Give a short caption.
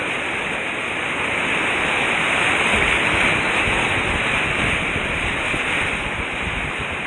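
Whitewater rapids rushing and splashing right around a kayak as it runs a rapid, heard from the boat itself.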